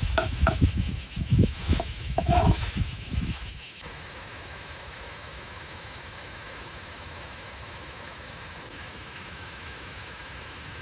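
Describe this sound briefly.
Steady, high-pitched chirring of insects.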